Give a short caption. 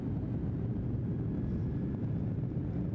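Cabin noise inside a Boeing 737-800: a loud, steady rumble of its CFM56 jet engines and airframe, heavy in the low end and unchanging throughout.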